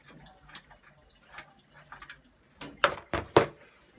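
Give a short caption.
Scattered small clicks and metallic taps of a screwdriver undoing the screws that hold a boiler thermostat, with parts knocking as they are handled inside the open boiler casing.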